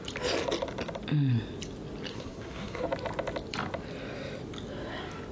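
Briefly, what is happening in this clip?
Mouth sounds of a person eating fufu dipped in egusi soup by hand: wet chewing and lip-smacking, broken by three short falling hums.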